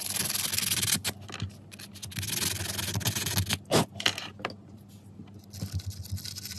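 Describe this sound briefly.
Small wire brush scrubbing the brass carbon-brush holders of a vacuum cleaner motor in short bursts of scratchy strokes, cleaning grime off the power contacts.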